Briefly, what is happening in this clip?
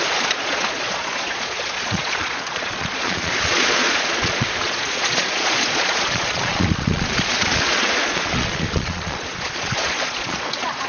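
Sea water washing in the shallows of a rocky shore, rising and falling in swells, with wind buffeting the microphone in gusts.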